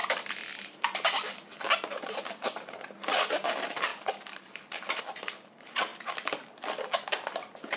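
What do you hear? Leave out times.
Inflated latex modelling balloon being twisted and worked by hand close up: a dense, irregular run of squeaks and rubbing of stretched latex under the fingers.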